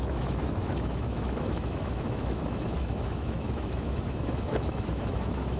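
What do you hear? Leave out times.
Steady low rumble and wind noise from a slowly moving vehicle carrying the camera, its tyres rolling over cobblestone paving.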